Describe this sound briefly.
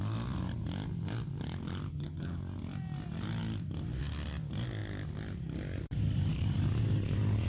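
Quad bike (ATV) engines revving up and down as the riders climb and slide through loose mud, with spectators' voices among them.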